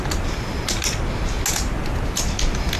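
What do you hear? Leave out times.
Typing on a computer keyboard: a string of irregularly spaced keystroke clicks.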